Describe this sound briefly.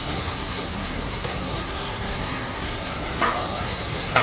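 Steady outdoor background noise.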